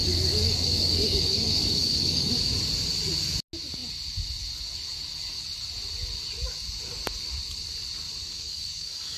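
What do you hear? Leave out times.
Steady high-pitched drone of insects such as cicadas or crickets.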